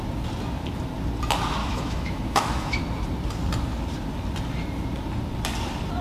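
Badminton singles rally: sharp racket strikes on the shuttlecock about a second apart, over a steady hum from the arena.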